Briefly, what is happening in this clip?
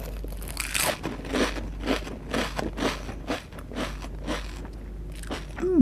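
Close-miked crunching and chewing of crisp seaweed teriyaki flavoured chips.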